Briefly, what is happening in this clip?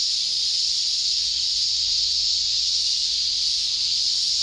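Cicadas buzzing in a loud, steady chorus: one unbroken high-pitched sizzling drone that does not rise or fall.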